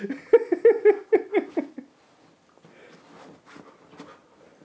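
A person laughing in rapid 'hehehe' pulses, about four a second, stopping about two seconds in. After that come faint rustling and light clicks.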